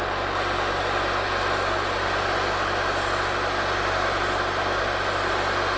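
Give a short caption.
Cyclone dust collector running: a loud, steady rush of air with a low hum beneath it.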